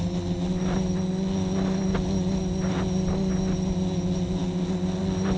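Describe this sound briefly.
Multirotor FPV drone's electric motors and propellers humming steadily, heard close up from a camera mounted directly on the frame.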